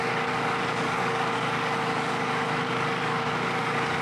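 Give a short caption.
Hitachi ZX 470-3 high-reach demolition excavator running steadily. Its diesel engine and hydraulics make an even drone with a constant hum that holds the same pitch throughout.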